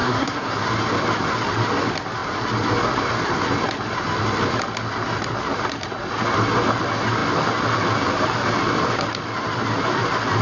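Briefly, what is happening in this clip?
Power drill driving a large hole saw through the Hilux's steel front wing panel, the motor running steadily while the saw teeth grind through the metal.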